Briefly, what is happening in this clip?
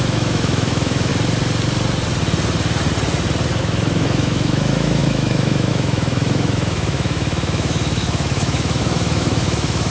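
Steady low rumble of motorcycle engines and road noise while travelling down a street among a group of motorbikes.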